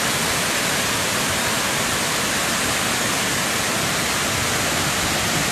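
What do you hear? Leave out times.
Tarbela Dam's outlets discharging huge jets of water into clouds of spray: a loud, steady rush of water, swelling now and then with deeper rumbles.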